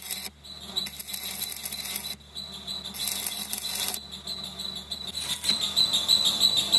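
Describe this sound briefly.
Heavy manual lathe boring out a large steel bearing housing, with a steady high-pitched pulsing whine throughout.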